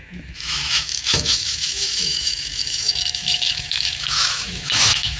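Mustard seeds sizzling in hot oil, starting to pop with a few sharp crackles near the end: the oil is hot enough for the seeds to burst, the first stage of a tempering.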